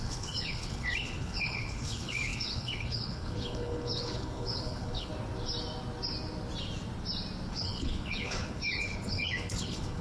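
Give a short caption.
Small birds chirping over and over in short calls, some falling in pitch, while dry leaves rustle as a small dog noses and paws through them.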